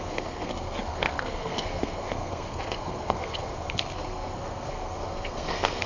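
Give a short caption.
A person chewing mouthfuls of a soft burger (a plant-based Impossible Whopper) close to the microphone: small wet mouth clicks over a steady low hum.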